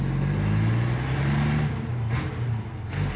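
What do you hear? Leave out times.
Fire truck's engine pulling away under power.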